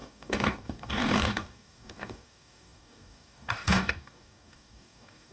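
Handling noises from a front-loading washing machine's door being opened by hand: a few clicks and short rubbing scrapes, then a sharp double click about three and a half seconds in.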